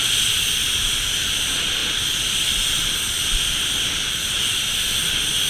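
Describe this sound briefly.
SATAJET RP spray gun hissing as compressed air atomises base coat, in runs that start and stop as the trigger is pulled and released.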